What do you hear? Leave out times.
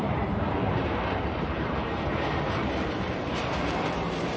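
Jet noise from a Sukhoi twin-engine fighter during an aerobatic display: a loud, steady rumble.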